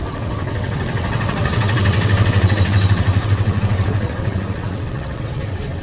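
Engine of a passing motor vehicle: a low, rapidly pulsing rumble that swells to its loudest around the middle and then fades.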